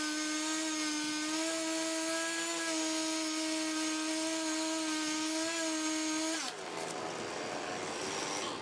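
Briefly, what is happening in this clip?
Petrol chainsaw running at high revs while cutting through a tree trunk.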